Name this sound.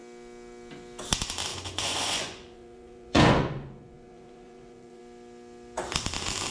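welder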